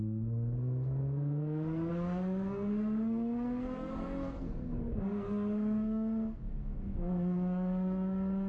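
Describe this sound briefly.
Nissan 350Z's 3.5-litre V6 with a Tomei Y-pipe and Invidia test pipes (catalytic converters deleted), heard from inside the cabin under hard acceleration.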